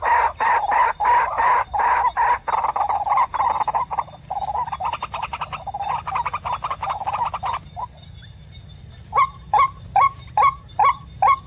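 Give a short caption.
White-breasted waterhen calling.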